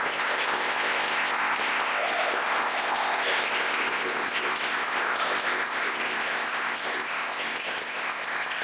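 Audience applauding steadily, dying away at the very end.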